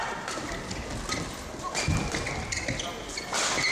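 Badminton doubles rally in a large hall: a series of sharp racket hits on the shuttlecock, with shoes squeaking briefly on the court floor about halfway through and near the end.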